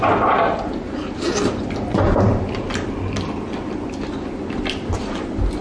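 Metal tongs clicking and knocking against a metal griddle tray and a plate as grilled rice cakes are picked up, with a sharper knock about two seconds in.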